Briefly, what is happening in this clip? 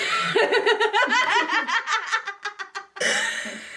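A group of girls laughing hard in quick, breathy bursts.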